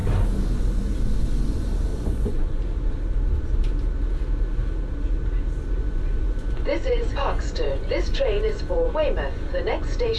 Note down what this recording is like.
A ten minute meditation sitting on the Quiet Coach of a train from London Waterloo to Weymouth. (Binaural PM-01s with Tascam DR-05)